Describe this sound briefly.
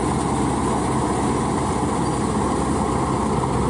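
Hind 999 combine harvester and Eicher 485 tractor engines running together steadily while the combine's unloading auger pours grain into the tractor's trolley.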